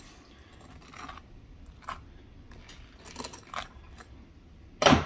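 Table knife scraping soft homemade butter across a slice of bread, in a few faint, short strokes. A louder, short knock comes near the end.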